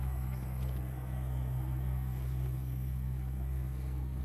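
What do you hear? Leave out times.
Outdoor ambience: a steady low hum with faint insect calls behind it.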